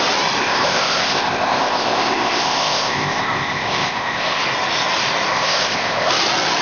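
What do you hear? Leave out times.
Oxy-fuel torch flame hissing steadily while it heats cast iron red-hot for a bronze braze.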